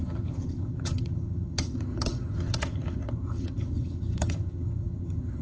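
A handful of scattered soft clicks and faint rustles from trading cards and a plastic card sleeve being handled, over a low steady hum.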